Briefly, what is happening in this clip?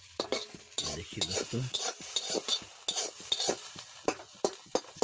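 Metal spatula scraping and tapping against an aluminium wok while scrambled eggs fry in oil with a steady sizzle.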